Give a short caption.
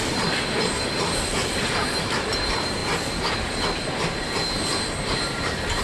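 PB15 steam locomotive's exhaust chuffing in regular beats that gradually quicken as it gathers speed, over a steady hiss of steam.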